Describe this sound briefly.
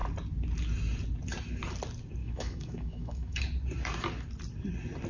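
Close-up chewing of someone eating orange chicken and rice, with a fork scraping and clicking in a plastic takeout tray.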